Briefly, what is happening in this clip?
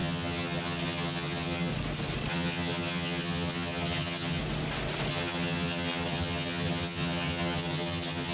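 Pencil scratching on drawing paper in many quick short strokes, shading a drawing. Faint.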